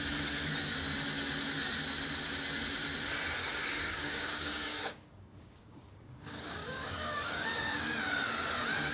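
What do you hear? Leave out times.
Cordless drill running under load, working up into the underside of wooden countertop boards to bore 10 mm counterbores and drive the screws that hold the boards from below.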